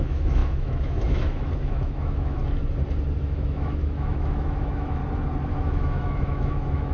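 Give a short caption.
Trident 2 double-decker bus heard from the upper deck: the diesel engine idles.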